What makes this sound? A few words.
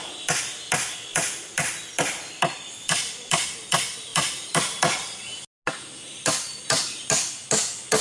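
wood chopping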